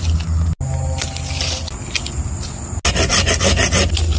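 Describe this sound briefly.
Hand pruning saw drawn back and forth through a fruit-tree branch, a fast run of rasping strokes on wood. It saws in three spells.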